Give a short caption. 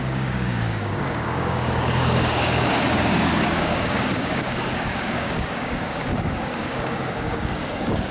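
Road traffic heard over a steady rush of roller-skate wheels rolling on asphalt. A motor vehicle's engine goes by.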